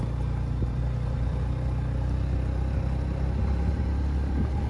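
Motorcycle engine running steadily while the bike rides along a loose gravel track.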